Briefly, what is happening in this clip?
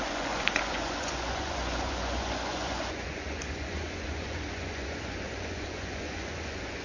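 Rushing water of a shallow, rocky river tumbling over a low line of stones.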